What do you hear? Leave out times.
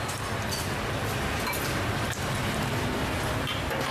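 Steady low rumble of road traffic.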